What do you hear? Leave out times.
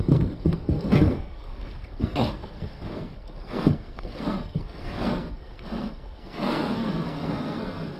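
Plastic kayak hull scraping and knocking along a plastic grated launch ramp in irregular shoves.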